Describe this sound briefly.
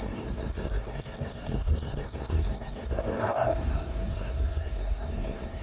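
A continuous high-pitched trill, rapidly pulsing and steady in pitch, with faint muffled voice-like sounds coming and going underneath.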